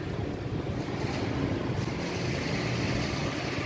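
Steady background noise with a constant low hum and no distinct events.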